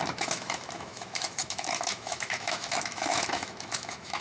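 Cardboard packing pieces being handled and pulled apart by hand: an irregular run of light rustles, scrapes and clicks of card on card.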